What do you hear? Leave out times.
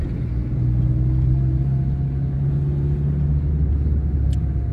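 Engine and road noise heard from inside a car driving slowly through city traffic, the engine note rising and falling a few times as it accelerates and eases off.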